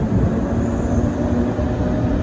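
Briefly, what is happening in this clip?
JR West 117-series electric train pulling out and running past, its motors humming steadily over a rumble of wheels on rail.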